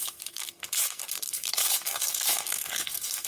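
Plastic wrapper of a 2016 Topps Gypsy Queen baseball card pack being torn open and crinkled. A run of irregular crackles, loudest in the middle, dies away near the end.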